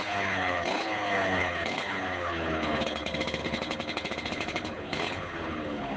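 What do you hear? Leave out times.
Yamaha RX King 135's two-stroke single-cylinder engine idling.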